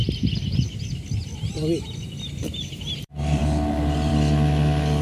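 Riverbank ambience with repeated high chirps of birds and insects. About three seconds in, it cuts abruptly to a steady, louder low hum with several even tones.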